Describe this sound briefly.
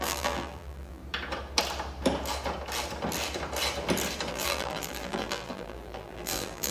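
Socket ratchet clicking in quick runs as the scooter's rack mounting bolts are backed out.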